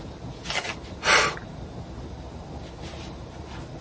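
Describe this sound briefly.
A man's short, forceful breaths while flexing, against near silence.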